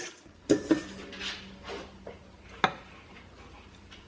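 Salad servers clinking against a stainless steel mixing bowl while tossing and lifting out arugula salad. A few sharp knocks come about a second in and again near three seconds, with a softer rustle of leaves between them.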